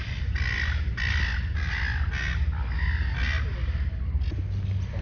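A crow cawing: a quick run of about seven harsh caws, roughly two a second, that stops a little after halfway. A steady low rumble runs underneath.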